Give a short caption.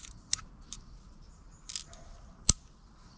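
Olympic-style airsoft target pistol being cocked by hand: a scattered series of sharp mechanical clicks and snaps from its swing-out cocking lever and latch.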